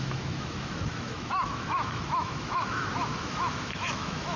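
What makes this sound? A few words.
crow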